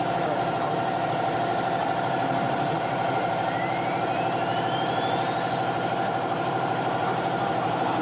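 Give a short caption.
CNC router running.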